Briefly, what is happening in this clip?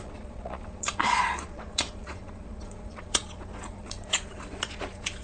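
Close-miked chewing and biting of cooked pork.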